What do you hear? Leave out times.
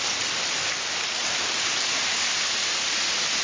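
Heavy downpour of a severe thunderstorm: dense rain pouring down in a steady, loud hiss.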